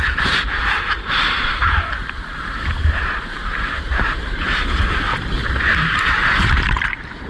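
Rushing, splashing sea water around a whitewater kayak surfing a small breaking wave, with a low rumble of wind on the microphone. The rush swells to its loudest about six and a half seconds in, as whitewater breaks over the bow.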